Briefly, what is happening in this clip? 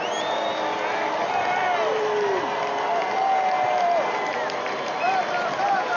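Ballpark crowd: a steady hum of many voices with scattered shouts and calls from the stands, and some light applause.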